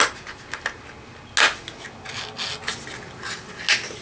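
Hands handling and opening a cosmetic product's packaging: soft rubbing with three sharp, short noises, about a quarter second in, about one and a half seconds in, and near the end.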